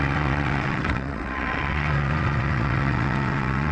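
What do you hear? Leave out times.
BMW R1100R's boxer twin engine running under way, heard from a microphone under the seat.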